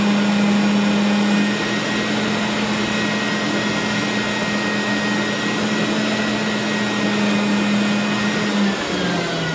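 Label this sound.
juicer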